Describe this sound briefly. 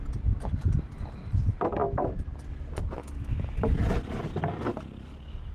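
Framing lumber boards knocking and clattering against each other as they are picked up and shifted in a pile: a string of irregular sharp wooden knocks, a few with a short ring, over a steady low hum.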